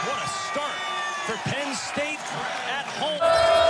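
Basketball dribbled on a hardwood court, the bounces coming about three a second, with short high sneaker-like squeaks over arena noise. About three and a half seconds in, a louder held tone starts suddenly.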